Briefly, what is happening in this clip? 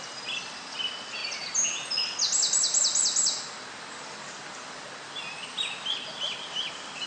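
Small songbirds singing.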